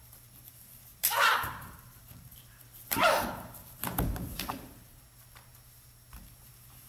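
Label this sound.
stage combat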